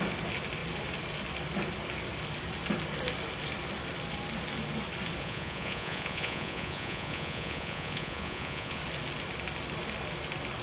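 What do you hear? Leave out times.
Gas stove burner running steadily under a sizzler plate as the plate heats up, a continuous hiss with a low rumble.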